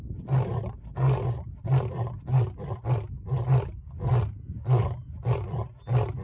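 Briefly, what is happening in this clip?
Two male lions roaring together: several long, drawn-out roars.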